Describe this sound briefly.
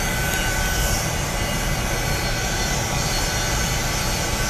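Steady running noise of an industrial boiler plant, a continuous machinery hum with a thin high whine held on one pitch.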